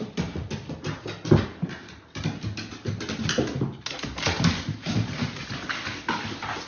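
A dog's claws and paws clicking and tapping on wooden stairs as it makes its way down the steps, a quick, uneven run of taps.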